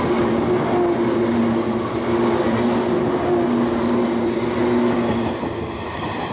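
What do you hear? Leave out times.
JR 185 series electric multiple unit passing through without stopping.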